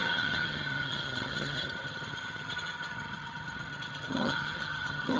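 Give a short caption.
Motocross dirt bike engines idling and being revved in sharp blips.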